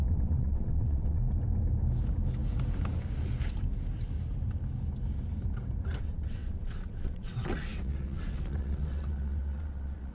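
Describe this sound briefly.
Car cabin rumble of engine and road noise while driving, with a few light clicks and rustles.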